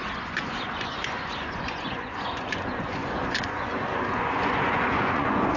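A motor vehicle going by on the road: its engine and tyre noise swell up over the second half and are loudest near the end. A few faint clicks come earlier.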